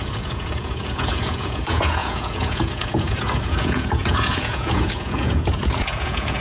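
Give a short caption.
Chicken curry simmering in a pot on the stove while it is stirred and spiced.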